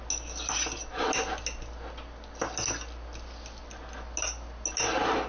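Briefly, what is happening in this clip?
Metal fork stirring mashed avocado in a ceramic bowl, with irregular scrapes and clinks as the fork hits the bowl.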